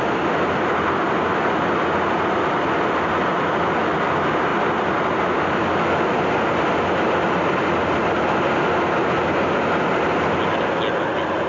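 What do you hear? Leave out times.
Steady jet aircraft noise in flight: an even, unchanging rush of engine and airflow.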